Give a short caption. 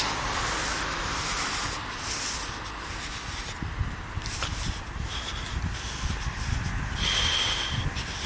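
Road traffic going by.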